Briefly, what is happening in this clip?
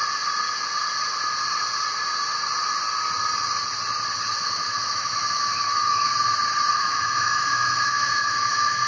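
Chorus of male cicadas singing in the trees, a steady high-pitched drone at several pitches at once; it is the males' mating call to attract females.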